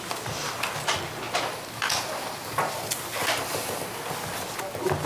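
Room tone with a scattered handful of short rustles and light knocks, which fit papers being handled at the council table near the microphones, and faint murmuring.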